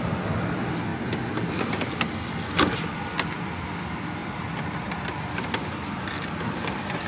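A GE ADEL50LYL1 50-pint dehumidifier running steadily, its fan and compressor giving a constant low hum. A few sharp clicks and knocks of handling cut through, the loudest about two and a half seconds in.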